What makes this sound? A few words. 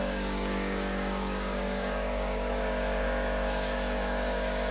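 spray gun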